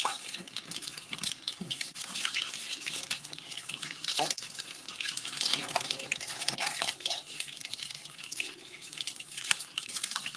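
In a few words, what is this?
running water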